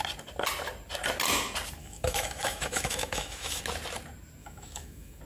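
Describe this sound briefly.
Thin plastic water bottle handled and tipped onto its side.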